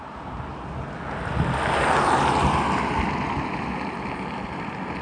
Soundscapes > Urban
voice 7 14-11-2025 car
CarInTampere, vehicle